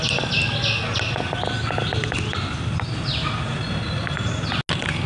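Outdoor ambience of birds and insects chirping, with a burst of irregular sharp clicks between about one and three seconds in.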